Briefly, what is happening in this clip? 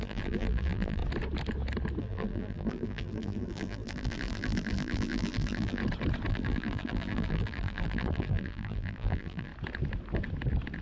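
Quick, irregular knocking and rattling of a camera mounted on a trotting Yorkshire terrier's harness, jolted with each step, with wind noise on the microphone.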